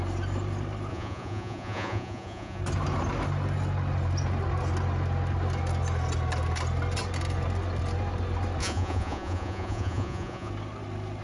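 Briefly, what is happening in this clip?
Diesel engine of a small crawler bulldozer working.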